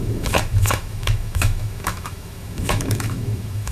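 Tarot deck being shuffled by hand, the cards giving a string of sharp, irregular clicks as they slap against each other.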